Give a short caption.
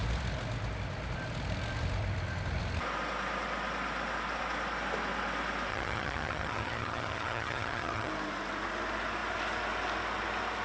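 Heavy vehicle engines running steadily.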